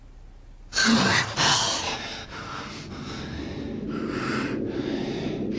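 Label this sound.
breathing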